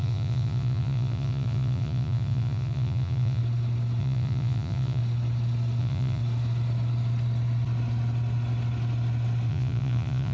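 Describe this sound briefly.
Rice combine harvester's engine running at a steady, deep drone as the machine harvests a paddy field.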